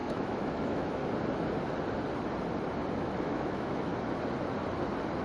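Steady rushing of a fast hill stream, an even unbroken water noise with no separate events.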